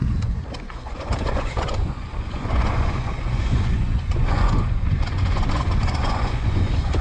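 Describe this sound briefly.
Downhill mountain bike rolling over rock and dirt: a steady rush of tyre and trail noise with the chain and frame rattling and frequent knocks from impacts.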